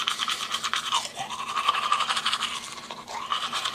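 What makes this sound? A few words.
toothbrush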